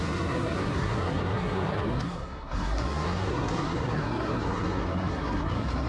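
The seven-cylinder Continental W670-9A radial engine of an M3A1 Stuart light tank running loudly as the tank drives; the engine is a new-old-stock unit on its first test drive. The sound dips briefly about two seconds in, then carries on steadily.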